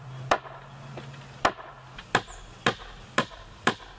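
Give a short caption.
A hammer striking on the log roof of a dugout shelter.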